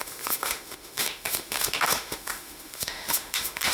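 A deck of oracle cards being shuffled overhand by hand: cards sliding and slapping against each other in an irregular run of light clicks.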